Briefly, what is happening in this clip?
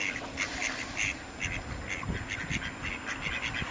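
Mallard ducks quacking faintly, many short calls in quick succession.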